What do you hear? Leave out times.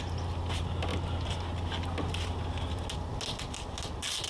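Hands and a plastic squeegee rubbing and scraping over a wet vinyl decal and its transfer tape on a trailer's side.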